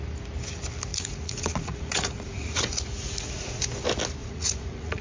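Vinyl electrical tape being pulled off its roll and wrapped around wire connections: about half a dozen short, sharp crackles and rips, with small handling clicks.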